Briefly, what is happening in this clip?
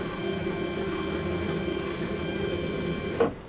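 Automatic chicken-coop door controller's small geared motor running with a steady whine as it winds the cord to lift the coop door.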